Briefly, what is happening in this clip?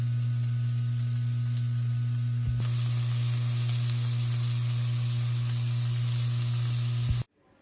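Food sizzling in a frying pan over a steady low electrical hum.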